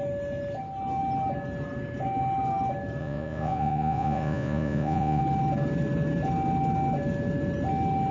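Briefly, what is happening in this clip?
Level-crossing warning alarm sounding its two alternating tones while a CC201 diesel-electric locomotive running light approaches, its engine rumble growing louder.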